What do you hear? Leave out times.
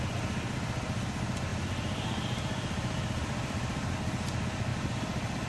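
Steady street traffic noise, with a few brief high-pitched tones several times and occasional faint clicks.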